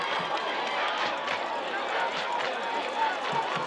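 Football stadium crowd: many voices talking and calling out at once in a steady, overlapping hubbub.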